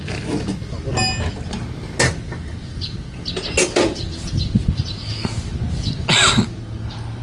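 A person coughing, the loudest cough about six seconds in, with a couple of sharp short knocks or coughs earlier, over a faint steady low hum.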